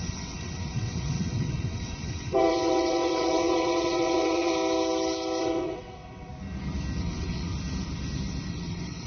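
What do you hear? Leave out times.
Freight locomotive air horn sounding the grade-crossing signal as the train approaches.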